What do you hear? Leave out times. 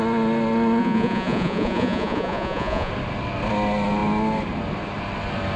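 Dirt bike engine running hard, heard on board, its revs rising and falling several times as the throttle opens and closes.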